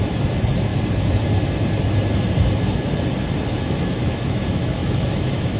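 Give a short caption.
Steady low rumble of background noise, with a fainter hiss above it.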